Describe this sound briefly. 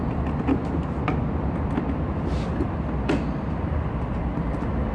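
Steady low background rumble.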